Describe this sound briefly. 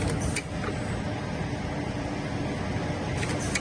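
Extrusion line with a pneumatic punching unit running.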